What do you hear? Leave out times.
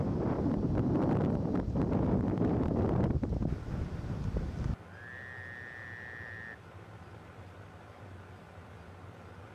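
Wind buffeting the microphone in gusts.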